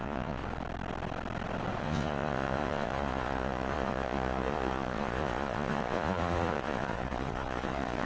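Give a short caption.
Police helicopter landing.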